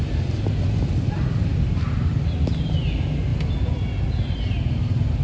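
A steady low rumble, with a few short, high animal calls that fall in pitch, about three and again about four seconds in.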